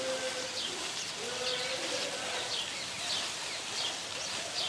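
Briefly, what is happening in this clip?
Aviary ambience.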